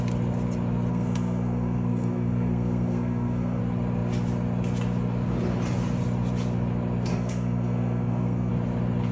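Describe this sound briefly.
Microwave oven running with a steady electrical hum.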